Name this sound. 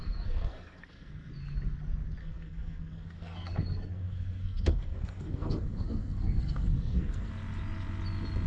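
trolling motor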